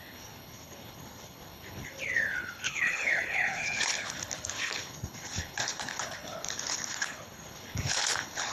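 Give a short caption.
Footsteps and snapping twigs in forest undergrowth.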